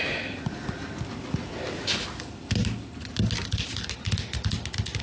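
Light clicks and taps from a solitaire card game being played on a tablet. A few come singly at first, then they come quickly one after another in the second half.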